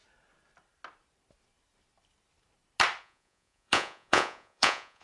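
A small mallet tapping a metal plate five times, driving a freshly drilled plate down over its matching plate where the bolt holes are still a tight fit. Faint handling clicks come before the first tap.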